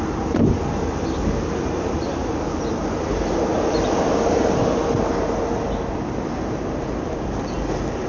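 A car door shuts once with a sharp knock about half a second in. After it comes steady outdoor noise with a vehicle hum that swells and fades over the middle seconds.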